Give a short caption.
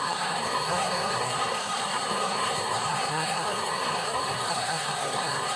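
Brazing torch flame hissing steadily as it heats the brazed copper pipe joints on an air-conditioner compressor, melting them loose so the faulty compressor can be removed.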